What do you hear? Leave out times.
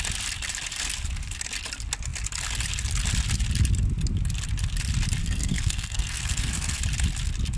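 Hail and rain pelting a flat outdoor surface, a dense, steady crackling patter.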